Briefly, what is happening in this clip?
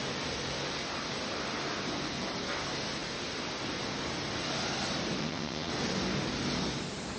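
High-pressure car wash wand spraying water onto a car's body: a steady, dense hiss and spatter.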